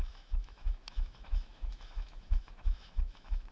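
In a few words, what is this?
footsteps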